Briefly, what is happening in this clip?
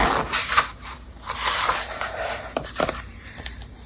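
Glossy magazine page being turned.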